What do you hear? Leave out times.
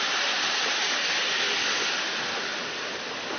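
A steam-hauled train passing close by: GWR Small Prairie tank locomotive 5553 and its coaches go past with a steady rushing noise.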